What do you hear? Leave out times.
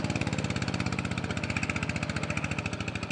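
Single-cylinder Kubota RV125 diesel engine of a two-wheel walking tractor running steadily under load in deep mud, with a fast, even firing beat.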